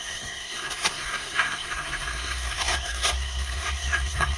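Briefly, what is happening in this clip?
Dremel rotary tool with a small wire-brush attachment running against a rusty antique key, scrubbing off rust and scale.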